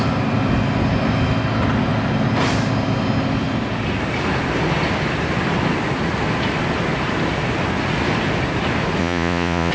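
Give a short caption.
Airport apron noise: a steady low engine hum with a few short clatters.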